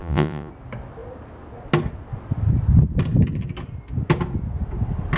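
Hand tool worked against a car's front wheel: sharp metallic clicks and knocks, about five spread through, with a quick run of clicks a little past halfway.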